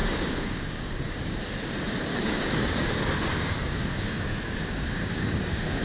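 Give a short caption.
Surf breaking and washing up a sandy beach in repeated swells, with wind rumbling on the microphone.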